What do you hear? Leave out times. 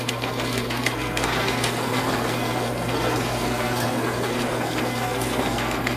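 Metalworking machine spindle running steadily with a constant motor hum while a countersink bit cuts countersinks for bolt holes in a steel angle rail, with a rough, irregular chatter of the cutter on the steel.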